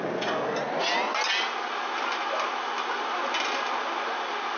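Sheet-steel repair panels clinking and scraping against a steel workbench as they are handled, with several sharp metallic clinks in the first second and a half, then only a steady hiss.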